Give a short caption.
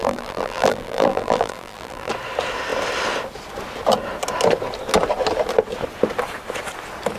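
Plastic engine cover of a Nissan Juke 1.5 dCi being worked loose by gloved hands: irregular clicks, creaks and knocks of plastic against plastic and hoses, with rubbing and rustling between them.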